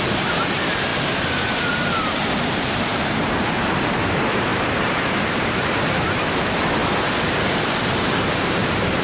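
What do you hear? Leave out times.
Waterfall plunging close by: a steady, loud rush of falling water.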